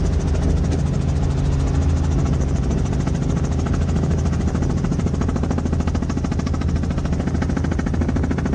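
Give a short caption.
Helicopter rotor and engine running steadily, heard from on board during flight: a loud low hum with a rapid rotor pulse.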